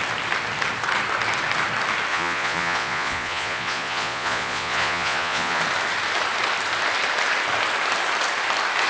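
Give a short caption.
Concert hall audience applauding, a dense, steady clapping, with orchestra members on stage joining in.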